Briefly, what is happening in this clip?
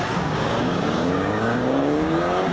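Several police motorcycle engines running at once as the bikes ride tight low-speed turns.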